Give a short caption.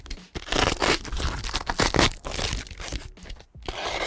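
Plastic wrap and cardboard packaging being cut and torn open with a knife, crinkling and crunching in irregular bursts.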